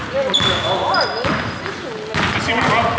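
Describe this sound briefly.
Basketball dribbled on a gym's hardwood floor.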